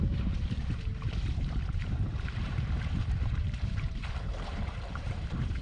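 Wind rumbling on the microphone, with irregular splashing and sloshing of shallow water as a woven basket is plunged and worked through it.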